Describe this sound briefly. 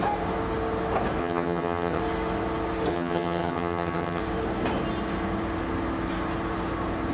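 Wind buffeting the microphone with a low rumble.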